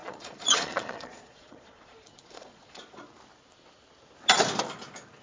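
Steel tie-down chain rattling and clinking as it is pulled through and tightened to chain a tractor onto a trailer, with two louder clatters, one about half a second in and one near the end.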